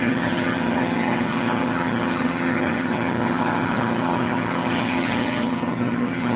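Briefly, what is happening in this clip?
Cessna T206H Turbo Stationair amphibian's turbocharged six-cylinder engine and three-blade propeller going up to full takeoff power, rising in pitch in the first moment.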